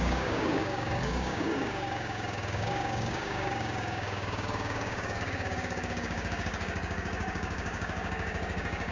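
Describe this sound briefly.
A 1986 Honda Elite 150 scooter's single-cylinder four-stroke engine idling steadily, running again on a replacement carburetor instead of stalling.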